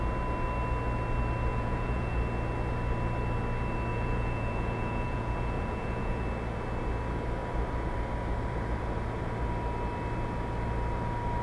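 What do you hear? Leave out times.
Recreated running sound of a Shin-Keisei 8900 series train with a Mitsubishi IGBT-VVVF inverter, AC four-pole open self-ventilated induction motors and WN drive.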